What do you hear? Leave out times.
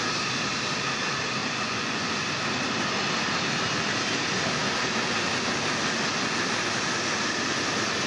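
Empty hopper cars of a Union Pacific freight train rolling past on the rails: a loud, steady rush and rumble of steel wheels on track.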